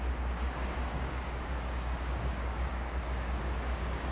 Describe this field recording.
Tourists, Sound of the waves, At the beach, Zoom H2n MS +XY